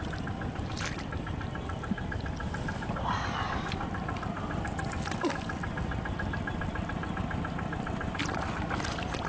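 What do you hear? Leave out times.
Wet mud squelching and shallow muddy water splashing and trickling as a person wades through a flooded paddy and digs in the mud by hand, with frequent sharp splats.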